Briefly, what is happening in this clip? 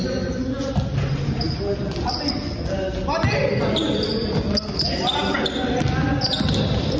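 A basketball bouncing repeatedly on an indoor court floor during a pickup game, with players' voices and calls echoing through a large gym hall.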